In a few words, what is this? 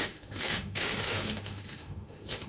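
packaging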